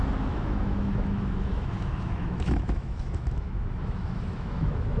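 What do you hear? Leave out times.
Wind rushing over a camera microphone on a moving bicycle, a steady low rumble, with road traffic passing and a few faint clicks.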